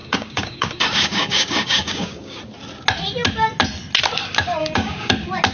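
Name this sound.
wood chopping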